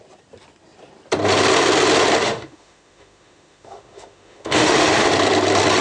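Brother four-thread serger (overlocker) stitching through layered fabric in two runs: a short burst of a bit over a second starting about a second in, a pause, then running again steadily from about four and a half seconds in, with a steady motor hum under the rattle of the stitching.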